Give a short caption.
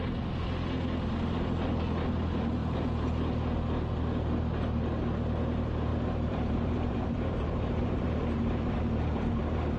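Vintage farm tractor engine running steadily while the tractor drives down the road, heard close up from the tractor itself.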